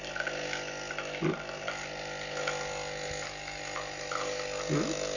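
Capsule coffee machine brewing, its pump running with a steady hum while the coffee flows.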